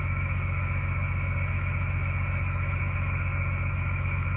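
CB radio speaker putting out a steady hiss of static, with a low steady hum underneath.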